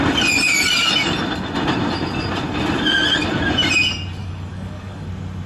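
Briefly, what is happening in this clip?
Caterpillar D6M LGP crawler dozer driving.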